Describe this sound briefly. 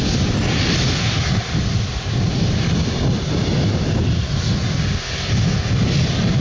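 Airbus A330 MRTT's two Rolls-Royce Trent 700 turbofans running as the jet taxis on the ground, a steady low rumble.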